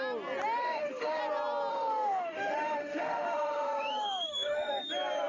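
Crowd of many voices shouting and cheering all at once in reaction to a rap-battle punchline. About three and a half seconds in, a single high, drawn-out call rises above the crowd and holds for over a second.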